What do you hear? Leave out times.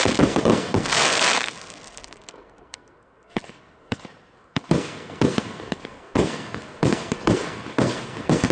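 Fireworks going off.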